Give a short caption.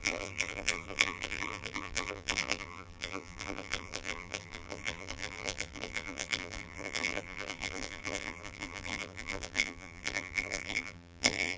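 Metal teaspoon stirring coffee in a ceramic mug: rapid light clinks of the spoon against the inside of the mug.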